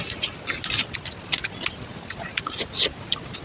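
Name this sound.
chewing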